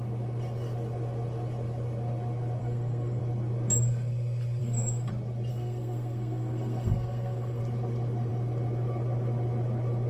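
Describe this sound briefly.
Electric potter's wheel motor humming steadily as clay turns on the wheel head.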